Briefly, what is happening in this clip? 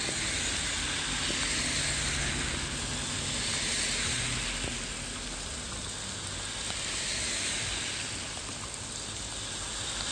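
Steady rain falling.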